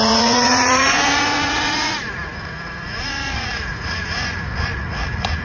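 Traxxas TRX 3.3 two-stroke nitro engine in an RC truck accelerating, its pitch climbing steadily for about two seconds. It then drops off and runs on fainter with a wavering pitch. The engine is being broken in and tuned, with the high-speed needle just leaned another 1/8 turn to try to get the truck to shift into second gear.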